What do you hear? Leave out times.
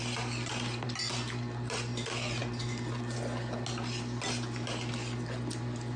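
Metal spoons clinking and scraping against glass and ceramic bowls as chicken soup with noodles is served and eaten.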